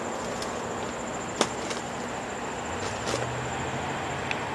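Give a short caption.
Insects trilling steadily in a high, rapidly pulsing tone.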